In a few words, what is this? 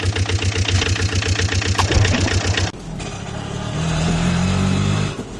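engine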